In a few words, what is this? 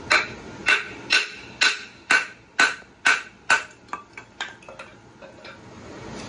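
axe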